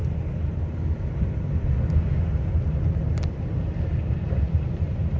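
Steady low rumble of a car driving, heard from inside the cabin, with a couple of faint ticks.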